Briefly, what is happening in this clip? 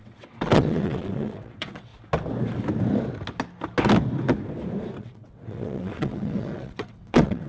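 Skateboard riding a wooden miniramp: the wheels rumble in stretches as it rolls up and down the transitions, broken by about half a dozen sharp clacks of the board and trucks hitting the ramp and coping.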